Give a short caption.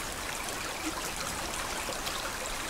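A small creek babbling and trickling softly and steadily.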